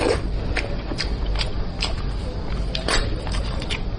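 Close-miked wet clicking and crackling as gloved fingers pull meat and cartilage from a cooked head, mixed with chewing; a slightly louder squelch at the very start.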